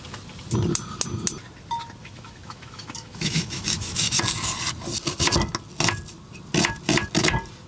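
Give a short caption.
Kitchen prep sounds: scattered clicks and knocks.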